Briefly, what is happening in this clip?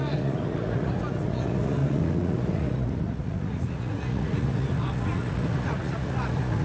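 Mitsubishi Lancer Evolution X drag car accelerating hard down the strip.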